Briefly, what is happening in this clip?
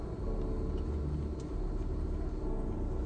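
Steady low road rumble inside a moving car.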